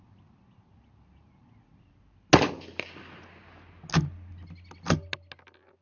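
A single rifle shot from a scoped rifle, heard from the shooter's position: one sharp crack about two seconds in, with a long echo fading away over the next second or so. It is followed by two shorter, sharper clacks about a second apart.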